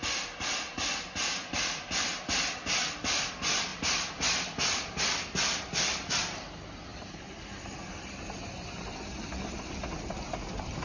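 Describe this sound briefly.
Shay geared steam locomotive pulling away with a passenger train.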